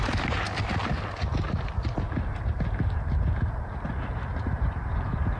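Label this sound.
horse hooves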